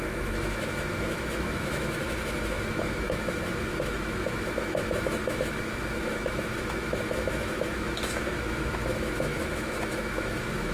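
Pencil scratching on paper as a sketch is coloured in. From about three seconds in come short strokes and small sharp ticks of the pencil tip, over a steady hum.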